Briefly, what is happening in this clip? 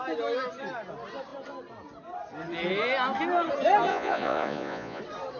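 Chatter of a crowd of men talking at once, many voices overlapping.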